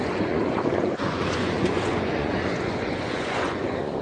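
Steady wind rushing over the microphone, with choppy water washing against the hull of a drifting fishing boat.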